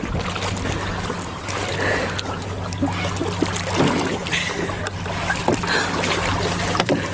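Water splashing and lapping around a canoe, with scattered short splashes and knocks, over a steady low hum.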